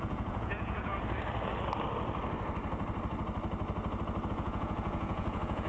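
Bajaj Pulsar NS 200 single-cylinder engine idling at a standstill, with a steady, even, rapid pulse.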